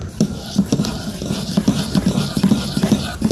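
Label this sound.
whisk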